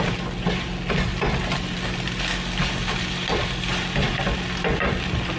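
A spatula stirring and scraping scrambled eggs with melting cheese around a frying pan, in short irregular strokes and taps, over the steady sizzle of the eggs cooking.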